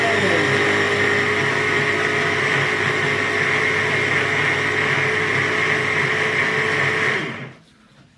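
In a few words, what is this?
hand blender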